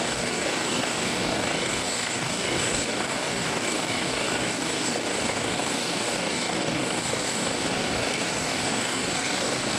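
Eurocopter EC135 air-ambulance helicopter running steadily on the ground before lift-off, its turbines and main rotor making a dense, even noise with a fine rapid beating from the blades. A thin steady high whine runs over it.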